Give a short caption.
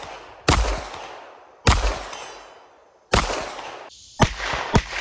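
Semi-automatic shots from a Palmetto State Armory AK-V 9mm carbine, fired singly and in quick pairs, each with an echoing tail.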